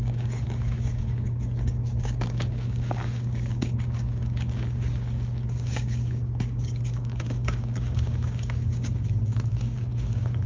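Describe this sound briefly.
Hands crushing and crumbling blocks of reformed gym chalk into loose powder: gritty scraping and crackling crunches, with a few sharper snaps. Under it runs a steady low hum.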